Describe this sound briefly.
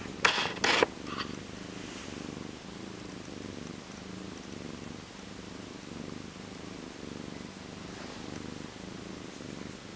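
Domestic cat purring steadily right at the microphone, a continuous low pulsing hum.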